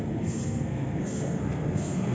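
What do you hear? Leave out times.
A steady low engine-like rumble.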